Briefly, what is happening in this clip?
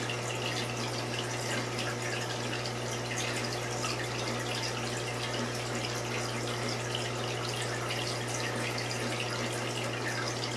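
Reef aquarium's circulating water trickling and dripping steadily over a low, constant hum.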